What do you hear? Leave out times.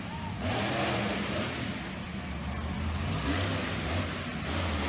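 Monster truck engine revving hard, with a steady low drone and several loud surges of throttle as the truck accelerates and jumps.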